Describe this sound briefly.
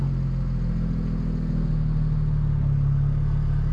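BMW 335i's N54 twin-turbo inline-six starting.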